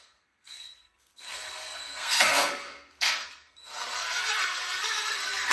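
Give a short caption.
DeWalt 20V cordless impact driver driving screws into a 2x4 rail.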